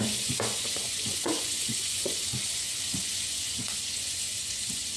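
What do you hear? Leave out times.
Butter melting and sizzling in a non-stick wok while a wooden spatula stirs it, tapping and scraping against the pan.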